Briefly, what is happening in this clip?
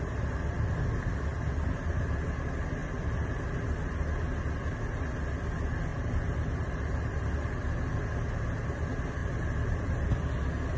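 Vehicle engine rumbling steadily and low.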